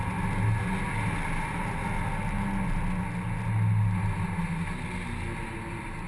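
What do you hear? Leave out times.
Mazda MX-5 Cup race car's four-cylinder engine running hard on track, heard from inside the open cockpit with wind rushing past.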